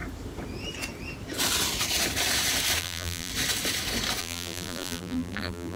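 Paper napkin rustling and crackling for a few seconds as it is wiped across the mouth, starting about one and a half seconds in. A few faint short high chirps come just before it.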